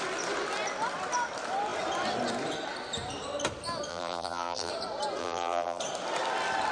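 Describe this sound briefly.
Live game sound in a gymnasium: a crowd's voices and shouts fill the hall while a basketball is dribbled on the hardwood floor, with frequent short bounces.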